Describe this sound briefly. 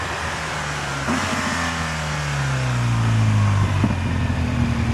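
Motorcycle engine heard from on board while riding.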